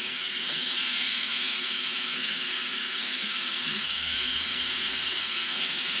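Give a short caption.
Vacuum brake bleeder hissing steadily as it draws brake fluid and air out through a newly fitted front brake caliper's bleeder valve, bleeding the air out of the caliper.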